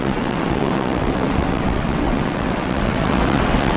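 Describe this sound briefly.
Indian Ocean surf breaking and washing up a sandy beach, a steady rush of water, with wind rumbling on the microphone.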